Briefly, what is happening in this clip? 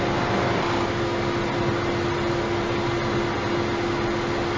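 Lathe running a soft cloth buffing mop against a wooden platter, a steady whir with a constant hum, mixed with the fan of a powered face-shield respirator. The noise swells slightly at times as the wood is pressed to the mop.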